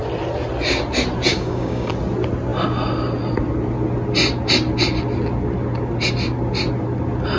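A person sniffing and taking short sharp breaths, in three quick clusters of two or three, over a low steady hum.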